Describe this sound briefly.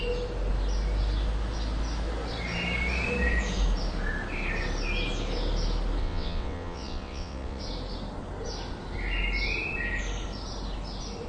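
Forest birdsong.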